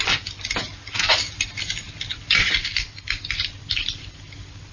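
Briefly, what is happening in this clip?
Light, irregular clicks and rustles of the laboratory apparatus being handled and set up.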